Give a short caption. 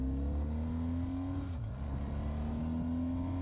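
BMW R1250GS Adventure's 1254 cc ShiftCam boxer twin accelerating hard under full throttle, its pitch rising and dropping back at each upshift.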